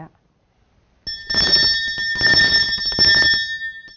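A bell ringing for about two and a half seconds, starting just over a second in with a short dip partway: a school bell marking the break.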